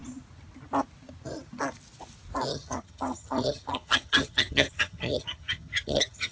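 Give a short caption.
Mini pigs grunting.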